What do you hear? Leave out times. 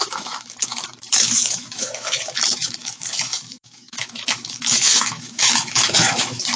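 Small plastic bags of resin diamond-painting drills rattling and crinkling as they are handled, in irregular bursts.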